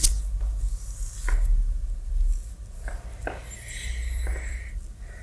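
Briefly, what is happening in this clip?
Clothing and body rustling and rubbing against a yoga mat as a person lying on their back rocks from side to side, with a few soft sharp ticks scattered through it.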